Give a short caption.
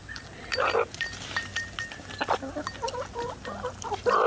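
Several chickens pecking cheese grits out of a small bowl: many quick beak taps against the bowl, with a few short clucks.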